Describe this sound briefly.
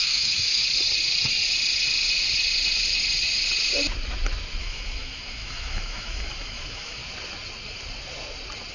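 Cicadas in a forest chorus, a loud, steady, high-pitched buzz.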